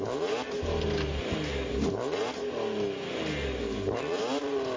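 BMW E46 M3's straight-six revved repeatedly on a stationary car, the exhaust note rising and falling with a series of quick throttle blips.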